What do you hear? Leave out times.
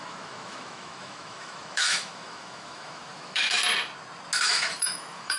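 Spent brass rifle cartridge cases dropping one by one through a homemade annealer's feeder and wheel and landing on the floor.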